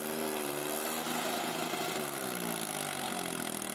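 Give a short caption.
Diesel tractor engine running hard, its revs rising and falling as the tractor spins in tight circles on loose dirt.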